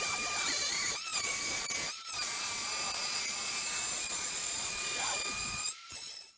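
Makita 18V cordless trim router running at speed with a steady high whine as it cuts a half-circle in plywood on a circle jig. The whine dips briefly twice and cuts off about six seconds in.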